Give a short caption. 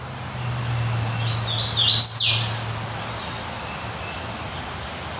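Songbirds calling in woodland: scattered short, high chirps and whistles.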